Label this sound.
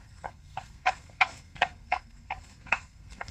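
water buffalo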